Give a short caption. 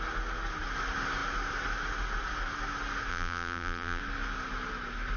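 KTM Duke 390's single-cylinder engine running at speed on track.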